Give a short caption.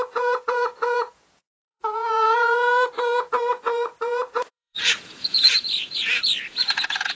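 Three bird recordings in turn. First a domestic hen calling in two runs of short, rapid pitched notes with a brief gap between them.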